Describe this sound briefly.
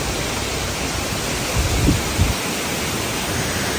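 Severe thunderstorm: a steady hiss of driving rain and high wind.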